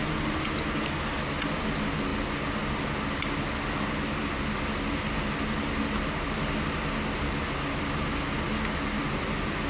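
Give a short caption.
Steady hum and hiss of a running electric fan, with a few faint clicks as a plastic model truck is handled on a turntable.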